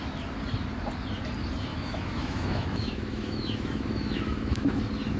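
Two dogs eating from a shallow plastic tray, with small birds chirping over and over in the background. A single sharp click comes about four and a half seconds in.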